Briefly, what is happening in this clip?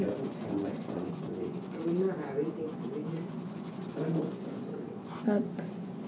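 A paper blending stump rubbed over graphite on sketchbook paper: a dry, scratchy scraping in quick runs of back-and-forth strokes as the apple's shading is smoothed.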